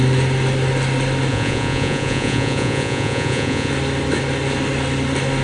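Electric countertop blender running steadily at one speed, blending a milk smoothie of barley porridge and sago (sabudana) that had been too thick. It stops with a click near the end.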